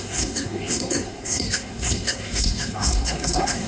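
Tailoring scissors cutting through fabric in a series of snips, about two to three a second, stopping shortly before the end.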